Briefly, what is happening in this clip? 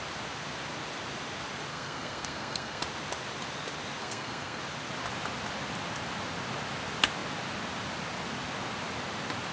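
A blade chopping into a log: a few single strikes.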